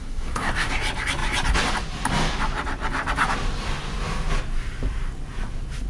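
Stylus scratching and rubbing across a drawing tablet in quick repeated strokes, busiest in the first half, then fainter.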